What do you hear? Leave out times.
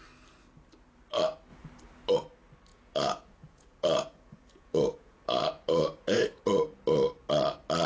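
A man belching on purpose.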